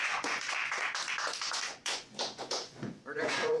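A small audience applauding: a brisk patter of hand claps that dies away about halfway through, followed by low talk in the room.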